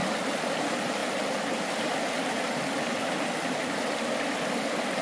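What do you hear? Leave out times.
Shallow rocky stream running over stones: a steady rush of water.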